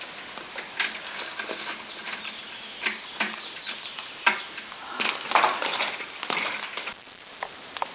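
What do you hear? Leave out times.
Someone moving about a room: scattered light clicks and rustles.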